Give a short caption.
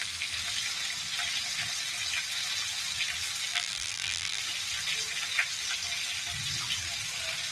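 Hot oil sizzling steadily in a small tempering pan with dried red chillies.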